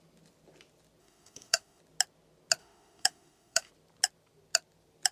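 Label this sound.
clock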